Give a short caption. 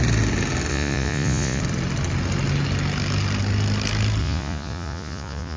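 Street traffic: car engines running and passing.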